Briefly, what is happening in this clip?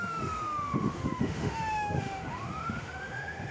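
Emergency vehicle siren wailing: each wail rises quickly, holds.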